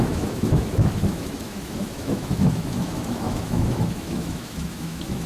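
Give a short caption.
Steady rain.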